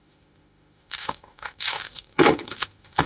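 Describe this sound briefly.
Irregular bursts of ripping, crinkling and rustling as a braided USB charging cable is unwound, its black cable strap pulled open and clear plastic packaging handled.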